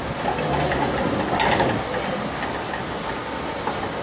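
Duewag type L tram motor car rolling slowly along the track, a low rumble louder about half a second in, with a few clicks from the wheels over rail joints and points.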